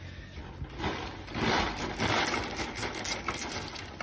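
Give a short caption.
Wire-mesh cage trap rattling and clanking as it is handled and set down for baiting.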